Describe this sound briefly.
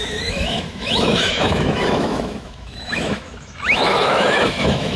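Arrma Granite 4x4 BLX RC monster truck's brushless motor on 3S, whining in repeated throttle bursts, its pitch rising and falling as the truck speeds up and slows, with quieter gaps between runs.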